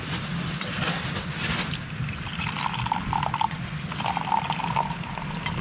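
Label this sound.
pouring liquid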